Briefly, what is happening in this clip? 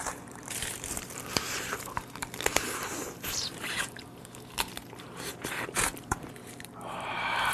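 Eating raw soy-marinated swimming crab up close: shell crunching and cracking between the teeth in many short sharp bursts, with plastic gloves crinkling as the crab is handled.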